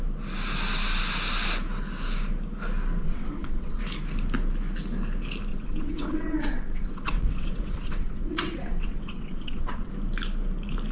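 A person eating spaghetti in Alfredo sauce: slurping up the noodles and chewing, with many small wet mouth clicks. There is a hissy slurp about half a second in, and two short closed-mouth 'mm' hums of enjoyment near the middle.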